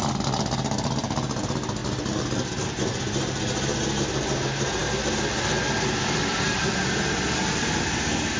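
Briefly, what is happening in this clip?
LS V8 engine in a Honda Accord starting through its new custom exhaust.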